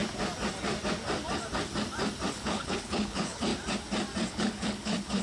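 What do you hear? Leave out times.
SLM H 2/3 rack steam locomotive working hard uphill, pushing its carriage.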